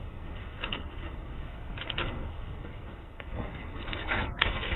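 Gloved hands handling a steel winch cable and its hook at an ATV winch's roller fairlead: scattered faint rustles and light clicks over a low steady hum, the busiest stretch a little past four seconds in.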